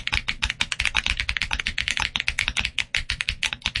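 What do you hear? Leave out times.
Fast, continuous typing on a Keydous NJ87 Pro mechanical keyboard fitted with Kailh Box Coffee switches and PBT keycaps: a dense, unbroken patter of keystrokes.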